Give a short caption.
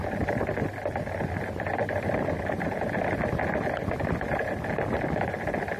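Steady rain and wind noise on a camera mounted outside a vehicle.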